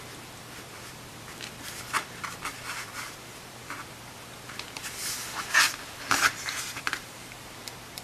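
Handling noise from an iPhone in a rubbery silicone case as it is gripped and picked up off a table: scattered soft rubs, taps and clicks, with a louder cluster about five and a half to six and a half seconds in.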